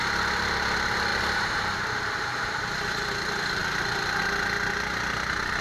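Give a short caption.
Rental go-kart's small engine running steadily under throttle as the kart laps, heard from a camera mounted on the kart.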